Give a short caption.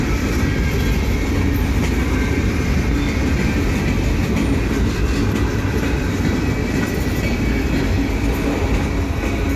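Freight train cars (autoracks, boxcars and tank cars) rolling past on the adjacent track.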